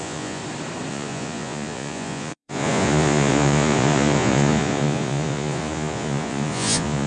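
Steady hubbub of a large railway station hall. After an abrupt cut about two seconds in, a louder steady drone from a V/Line VLocity diesel railcar idling at the platform, with a brief hiss near the end.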